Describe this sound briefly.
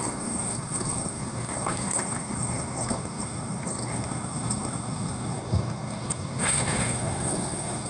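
Crickets chirring in a faint, steady, pulsing high chorus.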